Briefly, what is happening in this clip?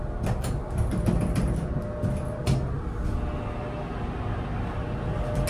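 Mowrey elevator car buttons clicking as they are pressed, several times, over a steady low rumble from the elevator as its doors slide shut.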